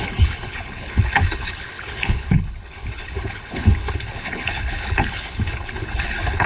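Double-bladed kayak paddle strokes in choppy water: a splash about every second and a bit as the blade dips on alternate sides, over a steady low rush of water and wind.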